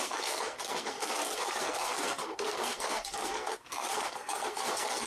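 Thin clear plastic packaging bag crinkling and rustling as a kitchen towel is handled in it, with many small irregular crackles.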